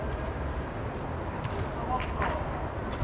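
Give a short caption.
Players shouting across an indoor football pitch.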